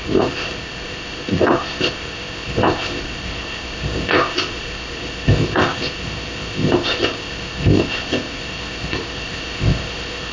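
Kitchen knife cutting an octopus tentacle on a wooden cutting board: the blade knocks on the board about once a second, with one sharper, louder knock about four and a half seconds in.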